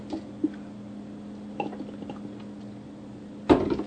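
A man swallowing pills with gulps of a drink: a few soft, wet swallowing sounds over a steady low hum, with a short louder noise near the end.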